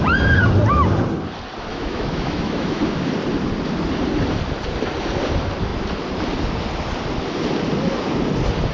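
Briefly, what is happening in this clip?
Whitewater rapids rushing and splashing loudly around an inflatable paddle raft, with wind buffeting the camera's microphone.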